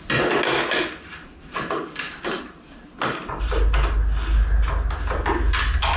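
Knocks and clicks of a grey PLA 3D-printed bracket being handled and wiggled on a tractor's steel roll bar to test how rigid it is. The loudest knock comes about half a second in, and a steady low hum starts about halfway through.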